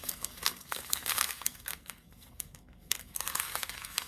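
Small clear plastic bags of diamond-painting drills crinkling and rustling as they are handled, in quick crackles with a quieter moment about halfway through.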